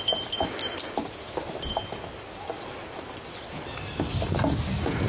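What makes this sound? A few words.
goat hooves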